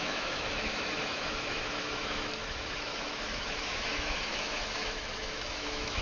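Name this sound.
waterfall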